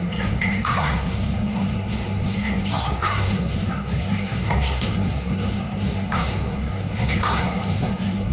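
Water in a small bath splashing and dripping in short, irregular splashes as a baby monkey moves in it, over a steady low hum.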